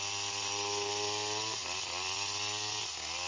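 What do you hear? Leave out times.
Stihl two-stroke chainsaw at full throttle cutting through a felled log.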